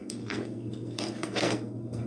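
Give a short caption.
Crinkling and rustling of a stand-up plastic snack pouch being handled and pulled open: a run of short, irregular crackles.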